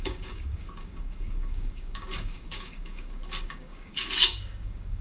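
Warm compressor oil draining from the pump sump into a plastic tub: faint, irregular dripping and patter, with a brief louder rustle about four seconds in.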